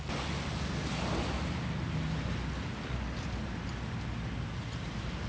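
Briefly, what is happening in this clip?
A steady low engine drone, with wind and surf noise washing over it.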